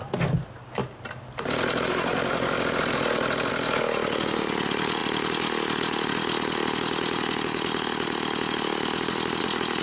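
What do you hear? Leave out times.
A vintage McCulloch Mac 15 two-stroke chainsaw engine is started.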